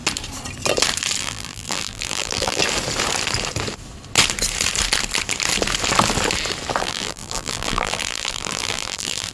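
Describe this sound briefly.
Blocks of gym chalk crushed and snapped between fingers: dense, crisp crunching and crackling with many sharp cracks.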